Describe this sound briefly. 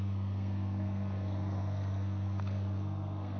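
Steady low hum of a running motor vehicle engine, holding one pitch.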